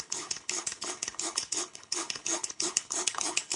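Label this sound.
hand pump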